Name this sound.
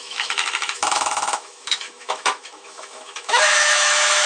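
blender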